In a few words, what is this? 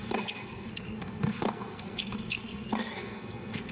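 tennis ball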